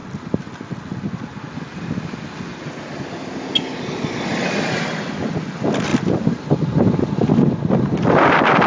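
Wind rushing over the camera microphone on a road bicycle descending fast. The rush grows much louder about eight and a half seconds in.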